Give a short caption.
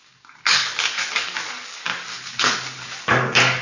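Plastic bubble wrap crinkling and rustling in irregular bursts as it is pulled off an item by hand.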